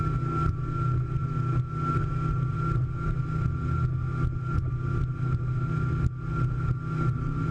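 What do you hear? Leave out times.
Scarab powerboat's engines running steadily at cruising speed: a deep, even drone with a thin, steady high whine above it.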